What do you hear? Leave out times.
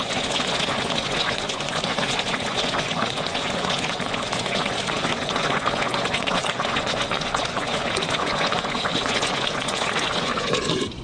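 Radish braise (mu-jorim) bubbling hard in a pot of spicy soy-and-chilli sauce: a steady bubbling sizzle as the sauce simmers down and reduces.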